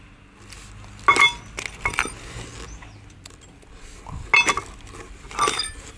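New steel planetary hub gears for a JCB 3DX axle clinking and ringing as they knock against each other and the ring gear while being handled. There are four clinks, the loudest about one and a half seconds in and about four and a half seconds in.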